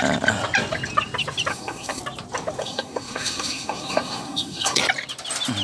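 Japanese bantam chickens clucking in their wire cage, with scattered short high chirping calls and a few sharp clicks, the loudest about five seconds in.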